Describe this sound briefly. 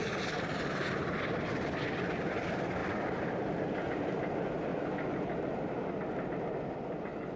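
LNER A4 Pacific steam locomotive Mallard running past at speed with a train of coaches: a steady noise of exhaust and running gear.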